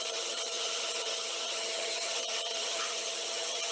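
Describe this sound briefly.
Wood lathe running with a steady motor whine while a hand-held turning chisel cuts the spinning olivewood blank, a constant scraping hiss of the tool shaving the wood.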